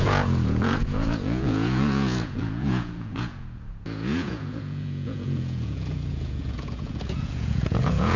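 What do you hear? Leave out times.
2019 KTM 790 Adventure S's 799 cc parallel-twin through a full titanium SC-Project exhaust, revving hard and changing gear off-road, its pitch rising and falling over and over. It swells and fades several times as the bike comes near and moves away.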